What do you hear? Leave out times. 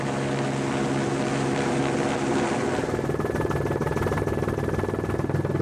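Eurocopter AS350 B3 single-turbine helicopter in flight carrying an external load.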